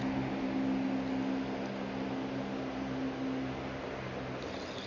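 A steady low mechanical hum, like a distant engine or machine, that fades out about three-quarters of the way through. There is one sharp click just after the start, and insects start chirping near the end.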